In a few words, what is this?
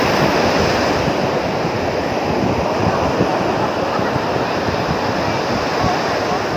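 ocean waves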